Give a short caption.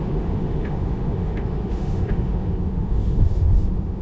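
Road noise inside the cabin of a Tesla Model 3 electric car driving on a wet road: a steady low rumble of tyres on wet tarmac, with no engine note.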